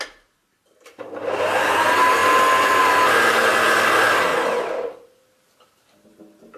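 Electric stand mixer motor running for about four seconds and then switched off, stirring yeast and sugar into lukewarm water in its steel bowl to dissolve the yeast. A short click at the start and a brief clatter near the end.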